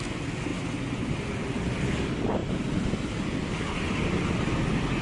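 Street traffic: a steady hum of passing vehicles, with wind on the microphone, getting a little louder over the last couple of seconds.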